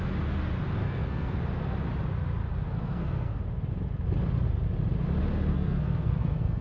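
Motor vehicle on the move: a steady low rumble with a hiss of wind and road noise, a little louder from about four and a half seconds in.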